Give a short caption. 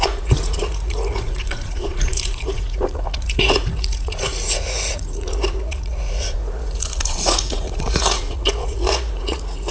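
Close-miked chewing and crunching of spicy green papaya salad and raw greens: a continuous wet, crisp crackle of bites, with a few louder crunches along the way.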